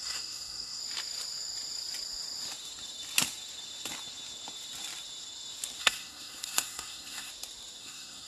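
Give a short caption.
Insects chirring in a steady high-pitched note, with scattered sharp clicks and light knocks.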